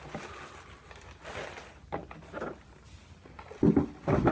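Paper wrapping rustling and a cardboard shoe box being handled as a pair of sneakers is lifted out, in short scattered bursts. Near the end a sharp knock and a louder rustle of handling noise.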